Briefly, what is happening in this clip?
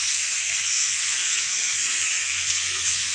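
A large flock of birds calling all at once, a continuous high-pitched chatter that holds steady throughout.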